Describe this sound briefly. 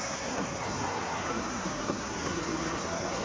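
Toyama Light Rail Portram low-floor tram passing close by, its wheels and motors making a steady rushing run along the track.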